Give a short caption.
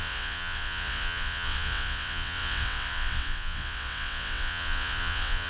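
Steady rush of water and air inside an enclosed tube water slide as a rider slides down it, with a low rumble underneath.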